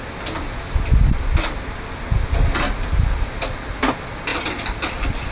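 A string of irregular light clicks and knocks, coming more often in the second half, with a few low thuds about a second in.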